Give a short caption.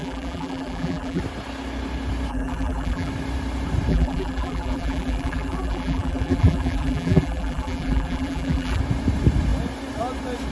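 A fire engine running with a steady hum while firefighters hose water onto a burning car, with people's voices in the background.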